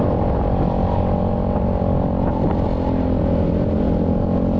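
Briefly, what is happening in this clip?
Motor scooter engine running steadily while riding along a road, its pitch rising and falling a little with the throttle.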